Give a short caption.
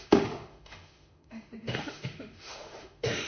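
A person coughing in short bursts amid breathy voice sounds.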